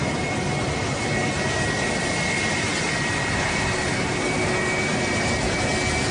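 Boeing 747's four jet engines running at high power on the takeoff roll: a steady, loud rush of noise with a high whine running through it.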